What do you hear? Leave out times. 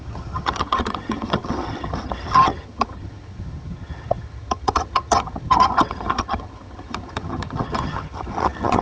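Irregular metal clinks and hard plastic knocks as PVC pulk tow poles with steel eye bolts are handled and hooked onto a plastic pulk sled.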